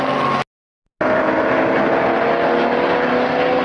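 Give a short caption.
Matra 670 V12 racing engine running at high revs.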